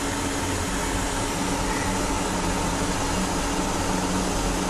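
Steady hiss of a gas stove burner on medium flame heating a covered idli steamer, with a faint steady hum underneath.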